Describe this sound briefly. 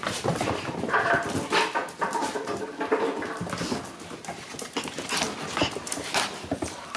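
Shiba Inu puppies whimpering and whining at play, a few short whines standing out, with many small clicks and scuffles throughout.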